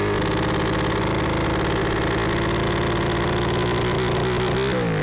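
Small engine of a sleep-engine drag bike (a bicycle-framed drag motorcycle) running loud at speed, its pitch holding steady, then dropping sharply near the end.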